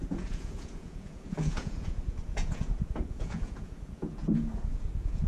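Irregular footsteps and small crunches and knocks of debris underfoot, with a louder knock about four and a half seconds in, over a steady low rumble of wind on the microphone.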